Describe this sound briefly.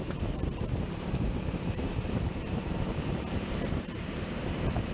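A kart's engine running hard at racing speed, heard from the kart itself, its revs rising and falling through the corners, under heavy wind rush on the onboard microphone.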